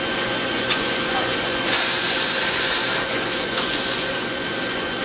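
Automatic shirt ironing machines running with a steady hum and a thin whine; about two seconds in a loud hiss of steam and air blows through a shirt form for about a second, with a shorter hiss near four seconds.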